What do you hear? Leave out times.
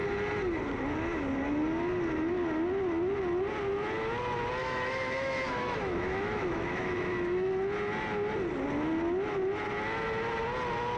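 Onboard micro sprint car's motorcycle-based engine running at moderate revs on slow laps around the dirt track, the pitch rising and falling repeatedly with quick wavering throttle blips.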